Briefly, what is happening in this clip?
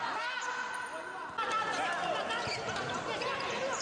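Live sound of an indoor futsal match in a large, echoing hall: the ball being kicked and bouncing on the hard court, with players shouting to each other throughout.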